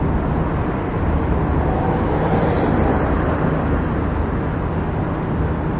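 A steady low engine rumble with a hum, and a short swell of rushing noise about two and a half seconds in.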